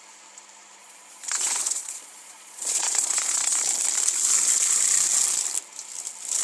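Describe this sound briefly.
Electric poultry-plucking machine: a belt-driven drum with plucking fingers hums steadily as it spins.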